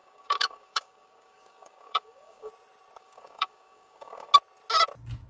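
Scattered sharp clicks and taps as hands handle and press an Asus Eee PC netbook's motherboard into its plastic case, a quick cluster at the start and single clicks spread through the rest.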